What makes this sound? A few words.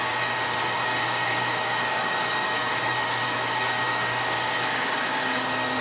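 lathe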